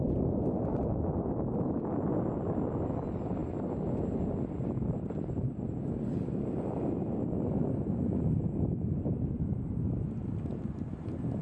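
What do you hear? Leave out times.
Wind buffeting the camera's microphone while it moves along at riding speed: a loud, steady, gusting low rumble.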